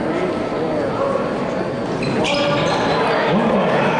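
Crowd noise in a school gymnasium during a basketball game: a steady chatter of spectators that rises into louder crowd shouting about halfway through, with sneakers squeaking on the hardwood as play resumes.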